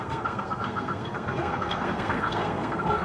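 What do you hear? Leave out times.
Narrow-gauge double-deck electric tram running past on street-embedded rails, with a steady high whine and scattered clicks and clanks.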